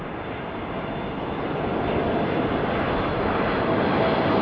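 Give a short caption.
Boeing 747-8F freighter's four GE GEnx-2B67 turbofans at approach power as the jet comes in low to land.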